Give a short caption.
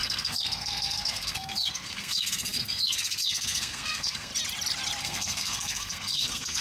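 Small flock of zebra finches chirping.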